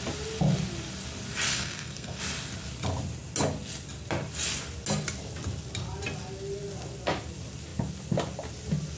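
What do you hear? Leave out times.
A spatula stirring and scraping instant noodles around an iron kadai.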